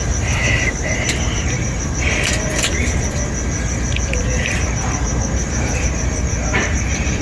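Crickets chirping, a steady high pulsing trill, with a few faint clicks.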